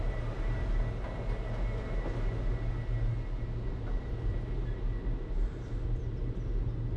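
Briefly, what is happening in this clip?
Steady low rumble of a bicycle ride recorded on a bike-mounted action camera: wind buffeting the microphone and the tyres rolling over asphalt.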